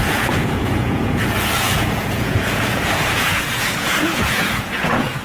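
Steady low hum of a running refrigerator under rushing, rubbing handling noise, with a few light plastic clicks as the fridge's plastic cover is handled.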